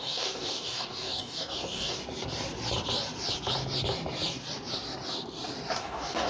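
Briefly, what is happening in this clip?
Whiteboard eraser wiping the whiteboard in quick back-and-forth rubbing strokes, with a few knocks against the board.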